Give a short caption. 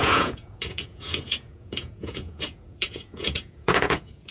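Metal parts of an old Salter spring milk scale's mechanism clicking, clinking and scraping as it is taken apart by hand, with a few sharper knocks scattered through, over a low steady hum.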